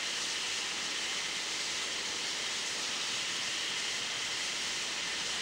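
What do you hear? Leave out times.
Steam locomotive hissing steadily.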